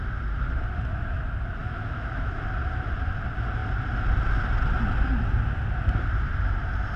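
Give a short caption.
Wind buffeting the microphone of a pole-mounted action camera on a paraglider in flight: a steady low rumble with a constant high tone running through it.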